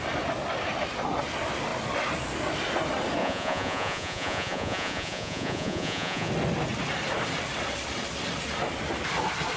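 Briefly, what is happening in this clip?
Hot-water pressure washer jet hissing steadily as it sprays the metal of a semi truck's chassis, water spattering off the surfaces.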